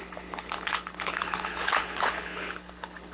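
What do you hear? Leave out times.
Wrapper of a 2019 Panini Contenders football card pack being torn open and crumpled by hand.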